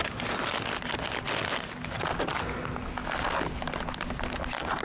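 Yellow spice packet crinkling and rustling as powdered spice is shaken out of it: an irregular run of small crackles.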